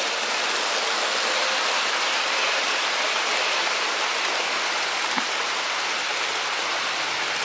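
Several HO scale model passenger trains running together on the layout's track: a steady rolling hiss of metal wheels on rails and small motors.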